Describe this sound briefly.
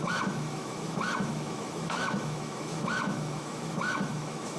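HP Deskjet Ink Advantage 3545 inkjet printer printing the alignment page after a new ink cartridge is fitted.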